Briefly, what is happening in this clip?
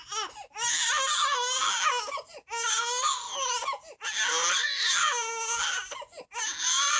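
Young baby crying hard.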